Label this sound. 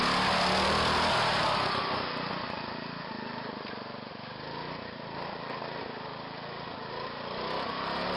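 lawn mower engine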